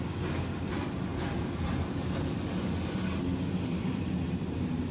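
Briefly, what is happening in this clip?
Slow-moving double-stack intermodal container train rolling past: a steady rumble of steel wheels on the rails, with occasional clacks of wheels over rail joints.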